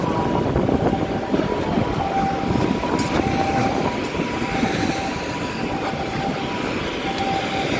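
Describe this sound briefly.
Road traffic: cars passing along the road, their tyre and engine noise swelling and fading several times over a steady background hum.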